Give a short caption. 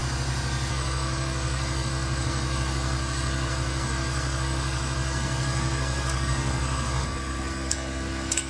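Steady mechanical hum.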